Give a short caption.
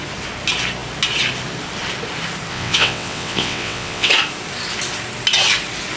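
Metal spatula scraping and turning shredded chicken in a hot wok, over a steady sizzle of frying.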